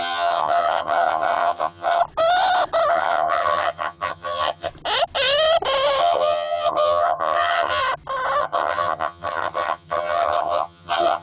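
Pet hamster giving rapid runs of short, squeaky, cluck-like calls that sound like laughing.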